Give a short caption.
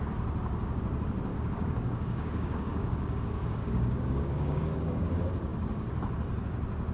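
Honda Navi scooter running through city traffic, with a constant rush of road noise.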